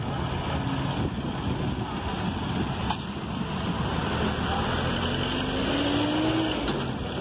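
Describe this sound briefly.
City bus engines running as buses pull away and pass close by, over the steady hum of a busy bus stand.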